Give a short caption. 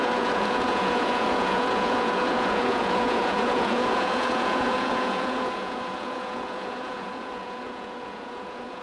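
High-powered countertop blender running steadily with a motor whine, its tamper pushed down into a thick mixture blended with only a little water so it turns creamy.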